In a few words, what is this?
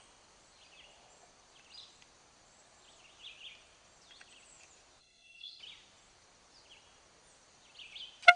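birds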